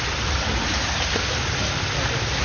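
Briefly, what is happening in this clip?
Steady outdoor ambient hiss.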